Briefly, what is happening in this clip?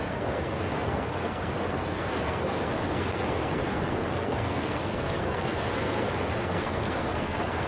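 Small harbour waves lapping and splashing against shoreline rocks, with a steady low rumble underneath.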